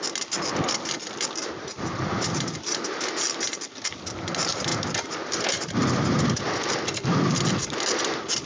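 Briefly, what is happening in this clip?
Mountain bike riding fast down a dirt singletrack: a steady clatter and rattle of the bike over bumps and roots, with tyre noise and repeated gusts of wind buffeting the microphone.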